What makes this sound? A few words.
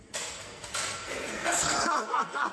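laughter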